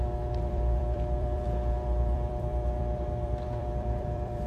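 Steady room hum with a low rumble and several constant tones underneath, with a few faint clicks.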